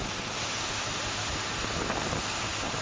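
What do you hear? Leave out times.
Steady noise of a small boat under way: its engine, water rushing past the hull, and wind buffeting the microphone.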